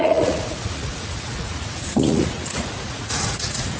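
Steady hiss of a camera recording in a quiet room, with a short breathy burst of hiss near the end, which the investigators label a random breath, and a couple of brief low sounds earlier.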